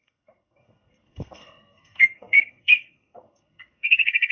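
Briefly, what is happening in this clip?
Female yellow-vented bulbul (trucukan) giving its rolling breeding call, the sound of a hen in heat calling to males.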